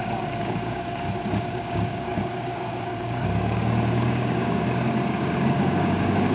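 Belarus 920 tractor's diesel engine running at idle. About three seconds in it gets louder and deeper.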